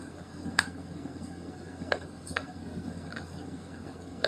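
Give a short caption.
Five short, sharp crunching clicks, the first the loudest, as a dried chunk of multani mitti clay is bitten, over a steady low hum.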